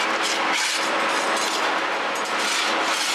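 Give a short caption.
Steady mechanical running noise of bakery machinery, with a faint hum and scattered light knocks and clatter.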